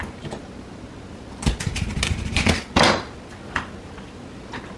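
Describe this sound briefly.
Kitchen knife cutting small birds open on a wooden cutting board.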